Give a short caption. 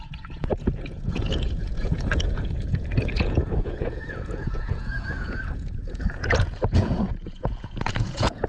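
Underwater sound as picked up by a diver's camera: a muffled, steady rush and gurgle of water, with many scattered clicks and knocks.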